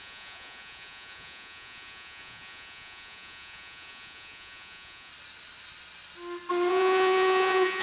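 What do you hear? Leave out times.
LMS Black Five steam locomotives in steam: a steady hiss of escaping steam.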